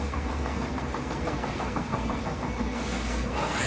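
Steady low hum of coin-laundry machines running, with a faint hiss over it.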